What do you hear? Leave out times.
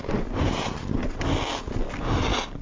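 Close-miked scraping and crunching of soft foam ice.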